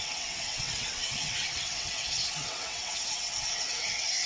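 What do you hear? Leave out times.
Steam locomotive 34081, a Bulleid Battle of Britain class light Pacific, working hard in the distance.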